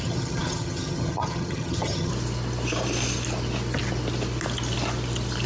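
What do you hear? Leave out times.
A person biting and chewing food, with scattered irregular clicks and smacks over a steady low hum.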